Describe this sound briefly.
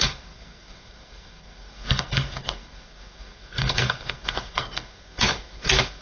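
Typing on a SteelSeries 6Gv2 mechanical keyboard with Cherry MX Black switches.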